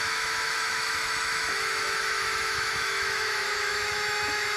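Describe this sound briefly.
Home-built CNC PCB drilling machine at work.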